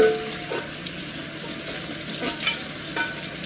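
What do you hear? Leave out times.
Tap water running into a stainless steel sink as a stainless steel Instant Pot inner pot is rinsed and water is poured out of it, with several short knocks of the pot against the sink.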